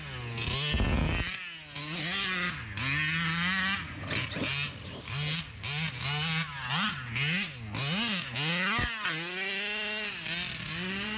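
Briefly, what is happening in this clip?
Two-stroke petrol engine of a large-scale RC buggy revving hard and backing off again and again as it is driven.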